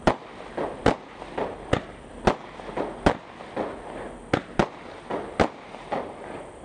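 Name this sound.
firework barrage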